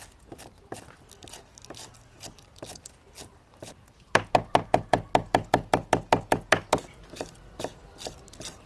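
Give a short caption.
Cleaver chopping leafy greens on a wooden chopping board.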